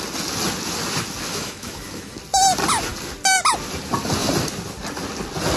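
A dog's squeaky toy being chewed, giving two short, sharp squeaks about a second apart, over steady rustling of wrapping paper being cleared up.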